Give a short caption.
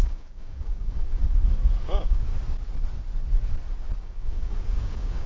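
Wind buffeting the microphone: a loud, uneven low rumble.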